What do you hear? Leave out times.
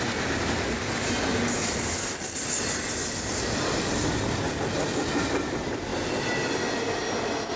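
Double-stack intermodal container freight train passing close by: steel wheels running loudly on the rails with high-pitched wheel squeal and some clickety-clack over the rail joints.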